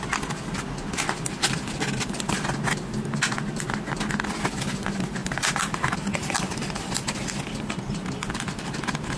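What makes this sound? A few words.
foam puzzle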